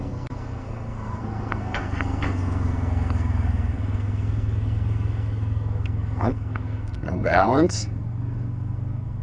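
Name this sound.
tennis racket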